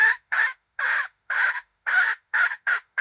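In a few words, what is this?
junglefowl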